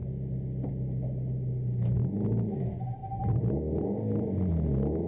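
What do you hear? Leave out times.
Toyota GT86 competition car's flat-four engine heard from inside the cabin, running steadily at low revs.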